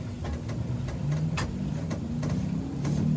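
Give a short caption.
Gas furnace with a steady low hum and a few scattered clicks.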